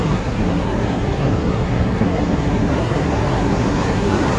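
Ocean surf breaking offshore and washing up the sand of the beach: a steady rush of water.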